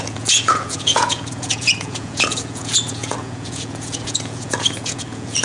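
Pickleball rally at the net: the sharp pops of paddles hitting the plastic ball in a quick exchange, mixed with sneakers squeaking on the hard court.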